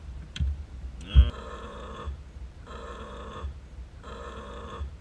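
A low grumbling noise, three times, each about a second long, with a sharp knock just before the first.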